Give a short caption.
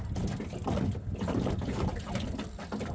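Wind buffeting the microphone and water slapping against a small boat's hull, in uneven gusts and knocks.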